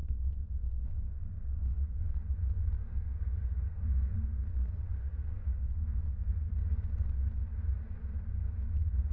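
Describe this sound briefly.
Car driving on a snow-covered road, a steady low rumble of road and tyre noise.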